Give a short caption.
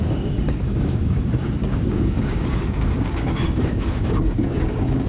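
Norfolk & Western 611, a streamlined J-class 4-8-4 steam locomotive, passing at close range: a loud, steady rumble of wheels and running gear with rapid clicks and thin high squeals.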